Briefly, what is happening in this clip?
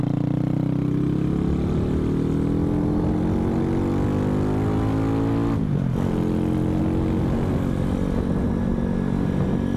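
Single-cylinder four-stroke engine of a 2021 Boom Vader mini bike, fitted with a 141cc big bore kit and Nibbi carburettor, running under way.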